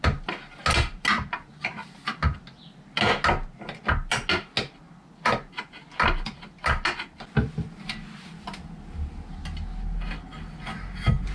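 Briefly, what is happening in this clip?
Hand tools and outboard parts being handled during an impeller change: a run of irregular clicks and knocks.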